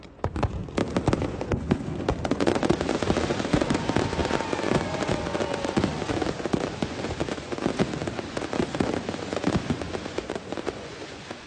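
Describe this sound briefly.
Fireworks display finale: rapid bangs and crackles from bursting aerial shells and crackling stars.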